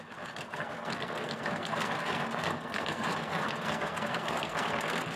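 Dog treadmill running at a steady pace with a continuous mechanical hum and rattle, a Staffordshire Bull Terrier's paws striking the moving belt.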